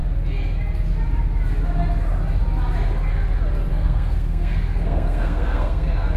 Toucheng Station, Taiwan - In the station hall
In the station hall, Train stop noise, Binaural recordings, Zoom H4n+ Soundman OKM II
Yilan County, Taiwan